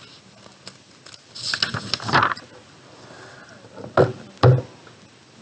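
Pages of a school reading anthology being turned by hand: a paper rustle lasting about a second. It is followed by two short knocks about half a second apart as the book is handled.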